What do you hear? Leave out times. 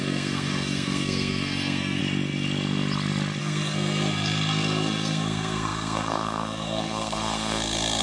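Cessna 208B Grand Caravan's single turboprop engine and propeller running as the aircraft taxis.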